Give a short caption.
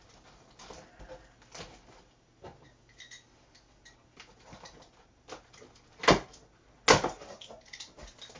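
Cardboard box being opened and rummaged through by hand: irregular rustling, scraping and clicking of flaps and packing.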